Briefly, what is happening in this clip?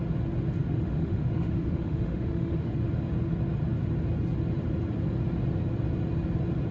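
Steady cabin noise of a Boeing 777-300ER in its climb after takeoff, heard from a seat by the wing: the deep drone of the GE90-115B turbofans and the rush of air, with a steady hum held at one pitch.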